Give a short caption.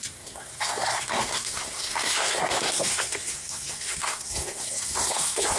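Water dripping and trickling from a raised fishing lift net onto the water below.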